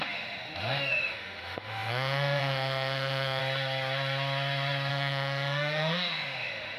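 Petrol chainsaw revved in two short blips, then held at steady high speed for about four seconds before dropping back toward idle near the end.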